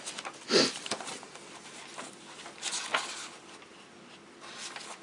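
Paper pages of a notebook being turned by hand: a few short papery rustles and flaps, the loudest about a second in.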